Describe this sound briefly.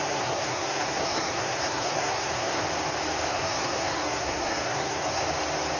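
Steady rush of cabin noise inside a jet airliner in flight, the jet engines and air streaming past the fuselage, with faint steady low tones beneath.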